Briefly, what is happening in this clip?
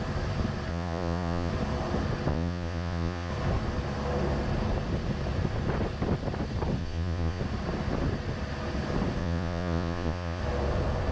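Motorboat engine running steadily at speed, with wind buffeting the microphone.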